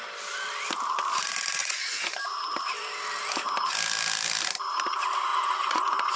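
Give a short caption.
Huina RC dump truck's small electric motor and gearbox whirring in spurts as it is worked, with fine ticking.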